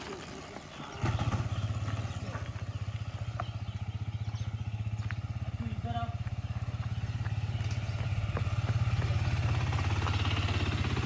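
Single-cylinder engine of a KTM RC sport bike idling steadily after being push-started, because it would not start on its electric starter. The engine sound comes in abruptly about a second in.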